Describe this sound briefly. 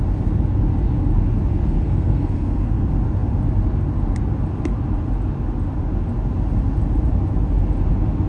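Steady low rumble of road and engine noise inside a car cruising at highway speed on a wet freeway.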